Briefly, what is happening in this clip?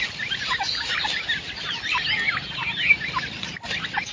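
A flock of young grey francolins chattering.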